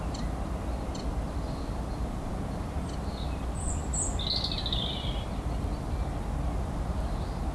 Middle Farm, Firle, East Sussex, UK - After The Picnic
After enjoying a picnic with friends in field just behind middle farm, we lay out on the grass in the late spring sunshine trying to distinguish bird calls.